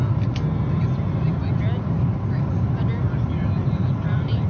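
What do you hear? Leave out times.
Steady low rumble of a jet airliner's cabin in flight, with faint, indistinct voices and a few light clicks over it.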